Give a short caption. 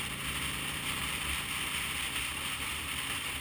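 V-twin cruiser motorcycle engine running on the road with wind rushing over the microphone.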